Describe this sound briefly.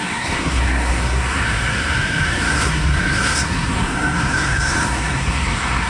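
Cordless electric pet hair clippers running with a steady buzz while trimming a dog's coat, with a few short knocks as the clipper is handled.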